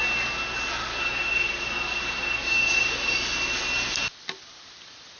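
Convenience store ambience: an even background rush with a steady high-pitched tone held for about four and a half seconds. A sharp click follows, and the sound then drops suddenly to quiet room tone for the last second.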